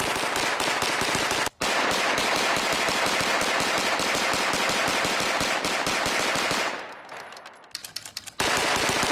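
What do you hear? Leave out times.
Tippmann Armory hand-cranked 9mm Gatling gun firing rapid, continuous strings of shots, as fast as the crank is turned.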